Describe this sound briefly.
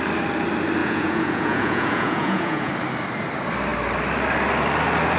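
Surf breaking and washing up a sandy beach: a steady rushing noise.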